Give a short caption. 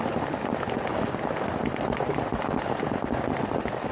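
Steady rain falling on a camping tent and tarp.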